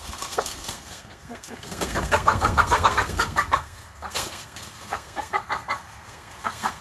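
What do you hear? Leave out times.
Domestic chickens clucking in quick runs of short notes.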